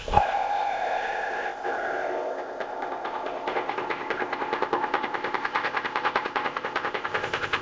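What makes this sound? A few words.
steam locomotive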